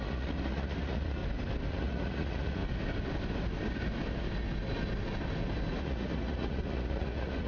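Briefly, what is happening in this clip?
Freight train cars rolling past.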